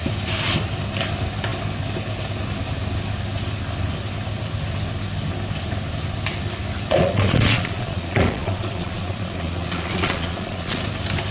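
Steady low hum with a faint hiss in a small kitchen, broken by a few light knocks and clatters of a spoon and spice jar about seven to eight seconds in.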